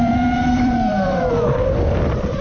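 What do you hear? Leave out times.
Brushless motors and propellers of an FPV racing quadcopter, heard from the quad itself, whining with a pitch that follows the throttle.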